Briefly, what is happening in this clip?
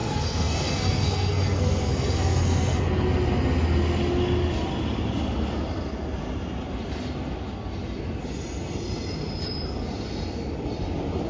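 SCT intermodal freight train passing, its box wagons rolling by with a steady rumble and some wheel squeal.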